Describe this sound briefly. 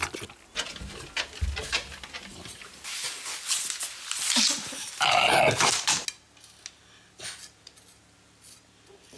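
French bulldog grunting and snuffling in short irregular bursts while its face is wiped with a tissue.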